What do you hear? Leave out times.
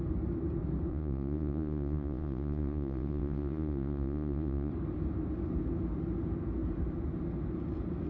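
Steady engine and tyre-on-road rumble heard from inside a car cruising on a motorway, unchanging throughout.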